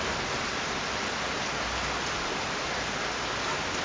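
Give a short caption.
Steady rain falling, an even hiss with a few sharp ticks scattered through it.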